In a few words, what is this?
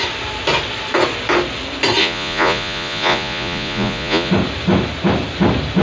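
stir-frying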